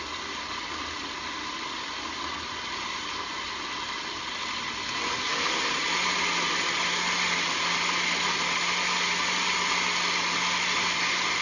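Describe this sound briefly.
Electric countertop blender running, blending a hot sauce mixture.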